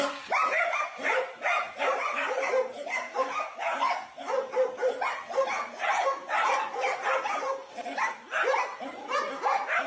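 Small dogs, dachshunds, barking and yapping excitedly at a toy train, several barks a second without a pause.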